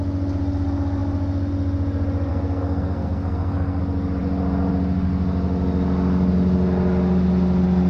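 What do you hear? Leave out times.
Single-engine propeller towplane droning steadily overhead while it tows a glider under power.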